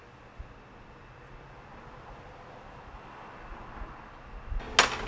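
Steady low background hum, then about five seconds in a single sharp clink of dishware with a brief ring.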